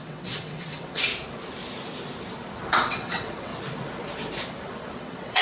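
Kitchen utensils and containers handled on the counter: a few light knocks and clinks, then a louder, longer clatter near the end.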